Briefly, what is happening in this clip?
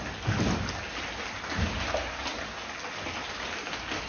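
Knitting needles clicking softly and wool rustling as stitches are worked by hand. The clicks come at irregular moments over a steady faint hiss.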